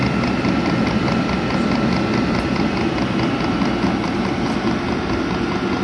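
An 8 kW diesel air heater running steadily, with a low combustion and blower rumble, a thin steady whine and a fast, regular ticking over it.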